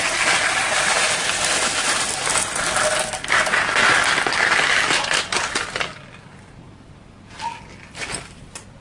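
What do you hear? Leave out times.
Clear plastic piping bag crinkling as it is handled and squeezed.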